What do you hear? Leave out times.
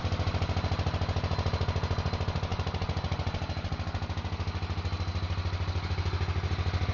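Stationary engine of a generator set running steadily under load, with a fast, even knocking beat.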